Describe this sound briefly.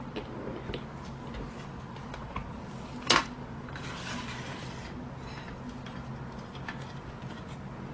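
Small glass bottles clinking and tapping as they are set down on a desk.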